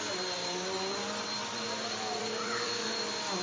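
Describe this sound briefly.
Upright bagless vacuum cleaner running on carpet, a steady motor hum with a high whine.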